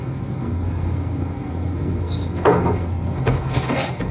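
Tableware sounds: one sharp knock a little past halfway, then lighter clinks near the end as chopsticks work in a hot-pot, over a steady low hum.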